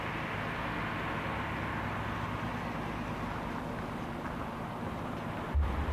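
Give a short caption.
Distant CSX freight train approaching, a steady noise slowly growing louder as it comes closer.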